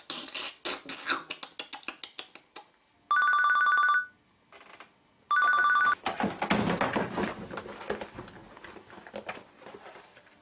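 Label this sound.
telephone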